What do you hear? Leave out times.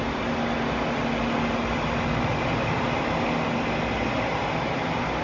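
Steady low engine hum of the arriving ferry boat General Joe Potter, under an even rushing noise.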